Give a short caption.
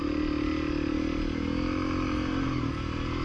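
Honda CRF250L's single-cylinder four-stroke engine running steadily under way, its pitch rising and falling with the throttle.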